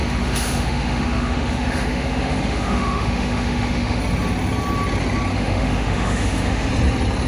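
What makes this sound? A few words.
fire truck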